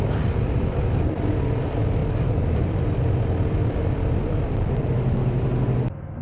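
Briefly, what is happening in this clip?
Crane truck's engine running steadily with a low hum, powering the knuckleboom crane as it holds a load.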